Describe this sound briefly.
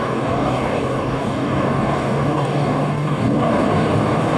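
1967 Chevrolet Chevelle SS's V8 engine running as the car drives off and comes back, growing louder as it approaches.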